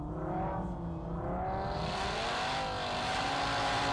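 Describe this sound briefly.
Car engine revving up and down repeatedly as the car drifts on an ice track, the pitch climbing and dropping with each push of the throttle.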